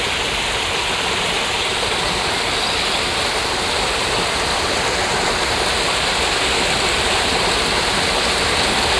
Haarzopf, Essen, Deutschland - essen, rumbachtal, rumbach
Im Landschaftsschutzgebiet Rumbachtal. Der Klang des Rumbachs an einer kleinen Brücke.
In the nature protection zone Rumbachtal. The sound of the smalll stream Rumbach at a small bridge.
Projekt - Stadtklang//: Hörorte - topographic field recordings and social ambiences
Essen, Germany, 4 June, 14:30